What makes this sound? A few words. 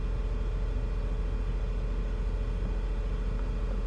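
hum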